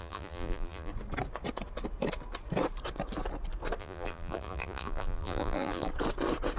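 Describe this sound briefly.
Eating sounds: chewing and wet smacking, with slurping of chili-sauced enoki mushrooms and a fork scraping and tapping on a baking tray.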